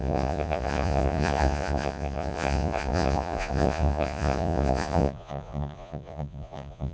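Close, hurried running footsteps on a dirt trail with the jostle of carried gear. The sound is loud and dense, then stops abruptly about five seconds in and gives way to quieter steps and scattered clicks.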